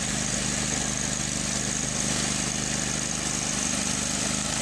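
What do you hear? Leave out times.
Engine of a Max II amphibious ATV running steadily as it pushes through a deep mud hole.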